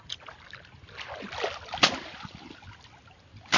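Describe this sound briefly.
River water splashing and sloshing around a person wading waist-deep and pulling at roots and branches.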